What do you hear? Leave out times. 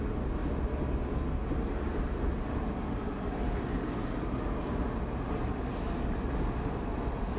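Inside the cab of a VW Worker 15-180 4x4 army truck at highway cruising speed: a steady diesel engine drone mixed with tyre and road rumble and wind noise.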